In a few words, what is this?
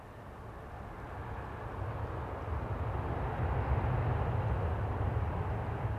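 jet engine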